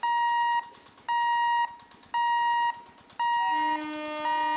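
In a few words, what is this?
level crossing alarm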